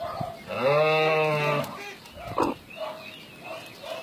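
An animal's long cry that rises and falls in pitch, about a second long, followed by a short sharp call and a few faint short calls.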